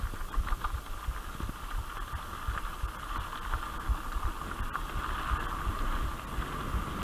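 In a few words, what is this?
wind noise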